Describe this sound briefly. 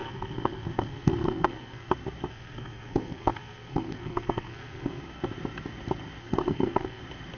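Wind noise on the action camera's microphone during a tandem paraglider flight: a steady low rumble with scattered clicks and scrapes.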